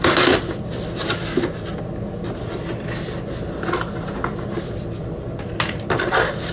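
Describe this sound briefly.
A cardboard record mailer being handled and opened by hand: scattered taps, knocks and scrapes.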